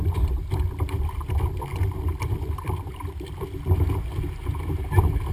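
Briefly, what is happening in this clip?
Paddle strokes and water splashing and sloshing around a plastic sit-on-top kayak being paddled, over an uneven low rumble of wind on the bow-mounted camera's microphone.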